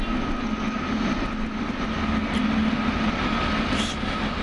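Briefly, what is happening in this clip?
Jet airliner engines running at taxi power.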